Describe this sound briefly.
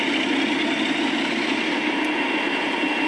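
Diesel locomotive engine running steadily, a constant drone with a faint high whine over it.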